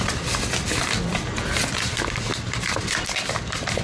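Brown paper rustling and crackling as a small wrapped package is handled and unwrapped by hand: an irregular run of sharp crackles that grows busier about halfway through.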